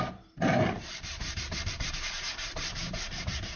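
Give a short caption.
Sandpaper on a sanding block rubbing down the old clear-coated paint of a motorcycle part by hand.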